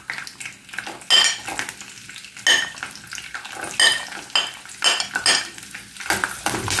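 Whole garlic cloves dropped into hot sesame oil in a stainless steel kadai, sizzling softly, while a metal spoon clinks and scrapes against the plate and pan about six times as the cloves are pushed in.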